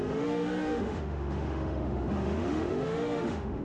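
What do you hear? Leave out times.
Dirt late model race car engines running hard on the track, with a continuous engine drone.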